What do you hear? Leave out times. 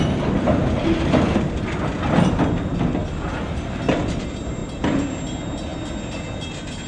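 Loaded freight hopper cars rolling slowly past on the rails.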